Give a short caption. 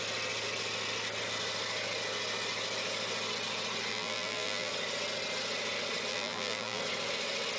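Scania R580's straight-piped V8 diesel running steadily under way, heard from inside the cab.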